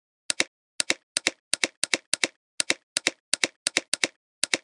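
Typing on a keyboard: about a dozen sharp keystroke clicks at an uneven pace, each one a quick double click, with dead silence between them.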